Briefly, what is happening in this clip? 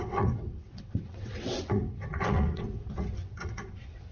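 Irregular knocks, clicks and clunks of metal steering parts being handled and fitted together as a tie rod end and its adjusting sleeve go back onto the steering linkage.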